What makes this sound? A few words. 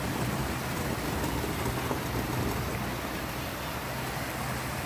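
fountain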